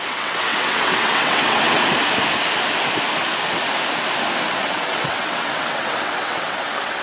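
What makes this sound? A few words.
surf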